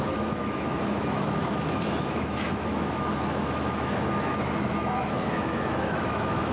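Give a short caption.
Steady downtown street noise.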